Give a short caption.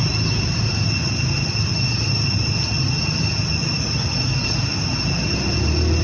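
Steady low rumble of background motor traffic, with a constant high-pitched whine running through it.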